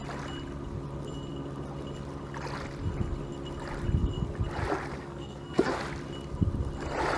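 Small river waves lapping at a flooded bank in soft, irregular splashes about once a second, over a steady low hum.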